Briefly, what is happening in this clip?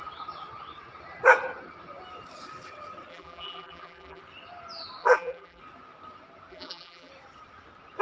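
A dog barking.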